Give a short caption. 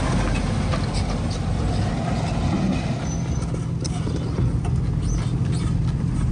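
Delivery box truck's engine idling with a steady hum. A few knocks and rattles come through as a wooden crate is moved on a hand pallet jack.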